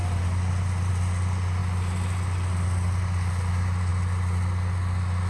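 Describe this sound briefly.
Komatsu D53P bulldozer's diesel engine running steadily as the machine works, a continuous low drone with only slight swells in level.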